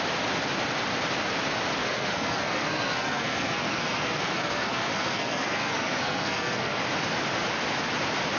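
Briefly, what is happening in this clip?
Mesa Falls, a large waterfall, heard as a steady rush of falling water.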